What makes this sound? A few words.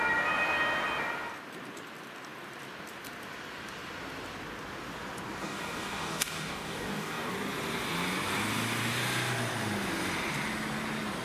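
siren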